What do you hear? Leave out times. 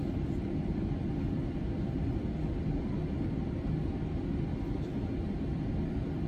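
Steady cabin rumble of an Airbus A320 taxiing on its jet engines at idle, heard from inside the cabin.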